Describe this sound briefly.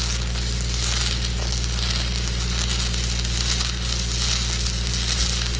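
Stick-welding arc of a 1/8-inch 6010 cellulose rod, crackling and sizzling steadily as it fills gaps in the plate, over the steady low hum of an engine-driven welder running underneath.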